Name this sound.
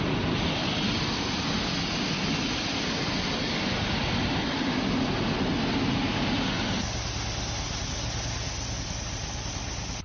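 grain auger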